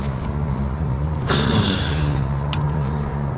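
A steady low mechanical rumble with a hum, with a few small clicks and a brief rustle about a second in.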